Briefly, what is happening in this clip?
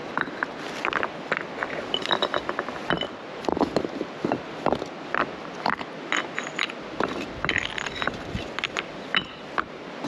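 Stones of a campfire ring clacking and knocking against each other as they are handled and set in place.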